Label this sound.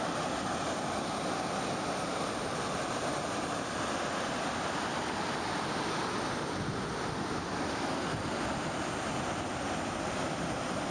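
waterfall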